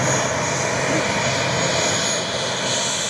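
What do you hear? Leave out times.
Airliner engines running steadily, with a high whine over the noise.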